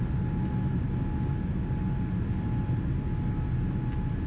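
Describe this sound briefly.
Steady cabin noise inside a Boeing 787-9 airliner.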